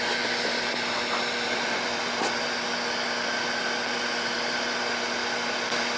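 Steady hiss of a multi-jet brass stove burner's small blue flames burning HHO gas and hexane, over a steady low hum. Two faint ticks, about two and five and a half seconds in.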